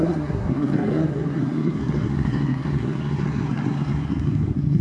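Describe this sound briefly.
Royal Enfield 650 parallel-twin engine running through a Tec Stinger 2-into-1 exhaust, freshly started and idling.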